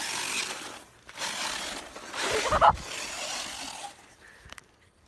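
RC car motor running in bursts as the truck drives across grass, with a loud bump about two and a half seconds in.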